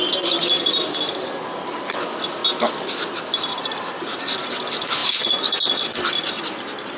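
Pug puppy moving about on a concrete floor: a light patter and clicking of its claws, with small metallic clinks from its collar, and two louder taps about five seconds in.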